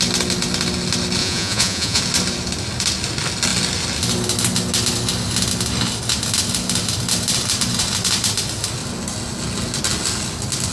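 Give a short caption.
Stick welder arc crackling and sizzling steadily as a bead is run overhead on the underside of a steel frame.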